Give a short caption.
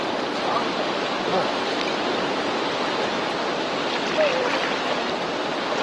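Fast-flowing river rushing over rocks and rapids, a steady loud rush of water, with a few brief splashes and faint voices.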